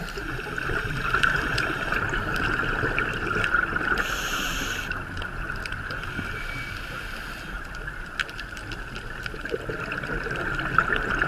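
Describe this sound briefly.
Underwater sound on a scuba dive.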